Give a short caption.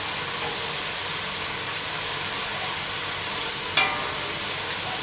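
Sliced onions frying in hot oil in a stainless-steel pot, giving a steady sizzle as they cook toward golden brown.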